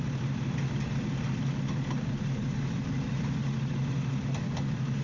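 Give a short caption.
Diesel railcar running at speed, heard from under the carriage: a steady low drone from the underfloor engine and drivetrain, with the wheels clicking and clattering over the rails.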